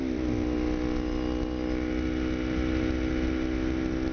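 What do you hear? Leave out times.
Sport motorcycle engine running steadily at road speed.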